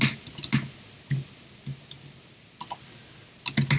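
Typing on a computer keyboard: a quick run of keystrokes, a few single keys with pauses between them, then another quick run near the end.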